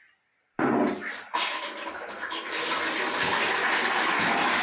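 Water running: it cuts in suddenly about a second in with a louder splash that fades, then goes on as a steady rush.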